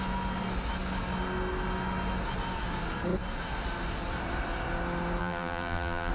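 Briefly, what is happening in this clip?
Onboard engine sound of a Rotrex-supercharged Lotus Exige being driven hard on track.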